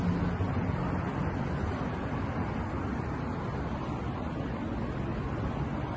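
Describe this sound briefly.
Steady rumble of road traffic, with cars passing on a city street.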